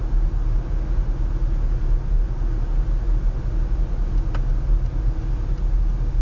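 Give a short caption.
Steady low rumble of road and engine noise inside a moving 2013 Honda Civic's cabin.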